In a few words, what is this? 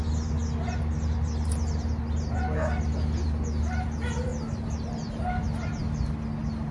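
chickens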